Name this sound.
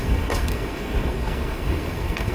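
clicks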